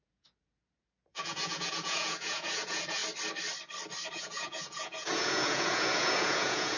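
Hand-sanding the rough edge of a wooden panel with a sanding pad: quick back-and-forth rubbing strokes, about five a second, turning a little over halfway through into a steady continuous rub that stops abruptly.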